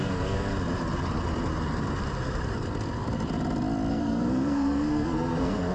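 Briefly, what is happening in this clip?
Several motocross bikes racing, their engines revving up and down overlapping as they accelerate, shift gears and ease off around the track.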